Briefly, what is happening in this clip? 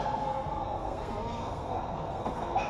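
Gym ambience.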